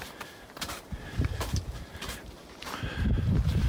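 Hiking footsteps crunching through thin snow on a rocky trail, the boots fitted with Yaktrax rubber traction cleats; a string of uneven steps, with a louder low rumble near the end.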